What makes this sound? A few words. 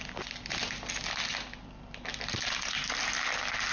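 plastic wrapper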